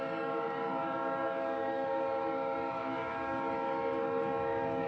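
Diesel locomotive air horn, from the ex-Florida East Coast GP38-2 leading the train, sounding one long sustained chord for the grade crossing as the train approaches, then cutting off near the end.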